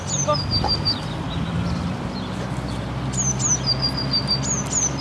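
A songbird sings the same phrase three times: two high down-slurred notes, then a quick run of about five short even notes. Under it runs a steady low hum from the small electric motor and propeller of the RC plane flying overhead.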